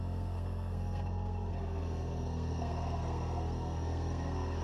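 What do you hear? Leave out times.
Takeuchi TB014 mini excavator's diesel engine running steadily as it works its hydraulics, heard up close from on the machine.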